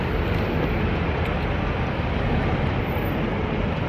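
Steady rumble of city street traffic, buses and cars, as a constant low noise without distinct events.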